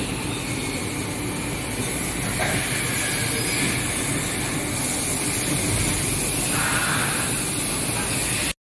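Steady machinery noise of a zinc die casting workshop: a continuous rumble and hiss. It breaks off for a moment near the end.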